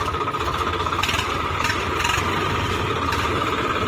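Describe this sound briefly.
Swaraj 855 FE tractor's three-cylinder diesel engine running steadily at low revs.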